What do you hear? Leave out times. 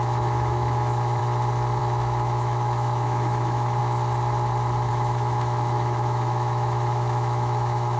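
Aquarium pump running with a steady, unchanging low hum and a fainter higher tone over a light hiss.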